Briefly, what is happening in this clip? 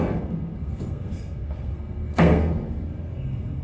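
Chef's knife coming down through carrot onto a plastic cutting board on a stainless steel worktop.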